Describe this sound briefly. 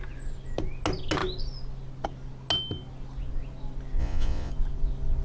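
A screwdriver and small metal parts clicking and clinking as the float bowl screws are undone and a float bowl is taken off a Honda CB750 carburettor.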